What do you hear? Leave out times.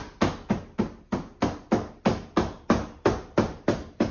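Open palm smacking a new window-sill weatherstrip molding along the top of a 2009 Honda Civic's front door, seating it onto the door.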